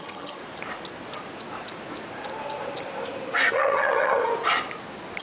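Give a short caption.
Golden retriever whining and yipping.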